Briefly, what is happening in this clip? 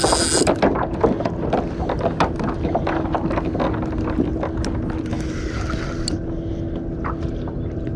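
Spinning reel being wound on a kayak: a run of small mechanical clicks and knocks over a steady low hum.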